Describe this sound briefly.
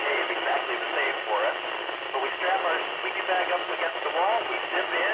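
Handheld Yupiteru multi-band scanner receiving the 145.800 MHz FM downlink. For about the first two-thirds, an unclear voice sits buried in heavy radio noise.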